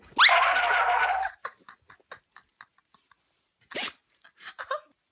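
Excited dog giving one loud, high whine that sweeps up in pitch and holds for about a second, followed by a string of short clicks close to the microphone and a brief louder burst about three and a half seconds in.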